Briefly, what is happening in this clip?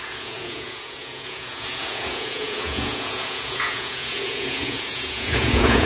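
Handheld shower head spraying water over a wet husky's coat in a small tiled shower, a steady rushing hiss.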